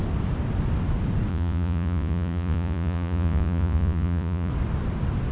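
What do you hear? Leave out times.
Wind buffeting the microphone outdoors: a steady low rumble with no rise and fall.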